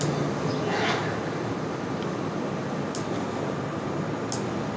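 A few faint, sharp computer clicks over quiet room tone: two at the start, then one past three seconds and one near the end, from the mouse and keys working a spreadsheet.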